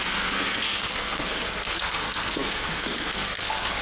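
Steady hissing spray with a patter of droplets: spray nozzles misting the Vasa's wooden hull with conservation solution.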